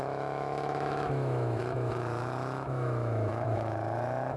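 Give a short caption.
Off-road 4x4 engines revving under load in deep snow, the engine pitch swinging up and down and several times sinking away to a low drone.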